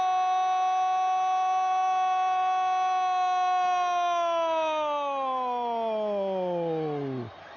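A Brazilian football commentator's drawn-out goal cry, "Gooool", calling a goal. It is held on one high pitch for about five seconds, then slides down and trails off near the end as his breath runs out.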